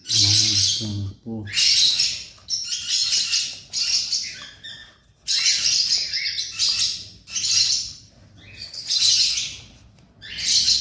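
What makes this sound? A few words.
squirrel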